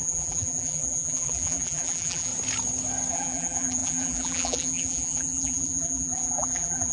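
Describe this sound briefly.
Insects trilling steadily in one unbroken high pitch, over a low outdoor rumble.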